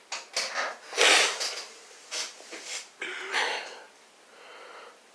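A person making a run of short breathy noises, loudest about half a second in, with a fainter one near the end.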